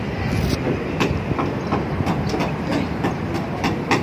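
Building-site background noise: a steady rumble with scattered faint knocks.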